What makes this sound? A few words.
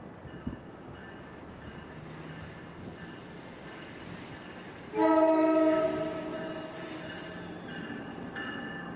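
train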